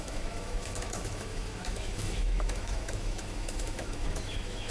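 Typing on a computer keyboard: faint, irregular key clicks as a line of code is entered, over a low steady hum.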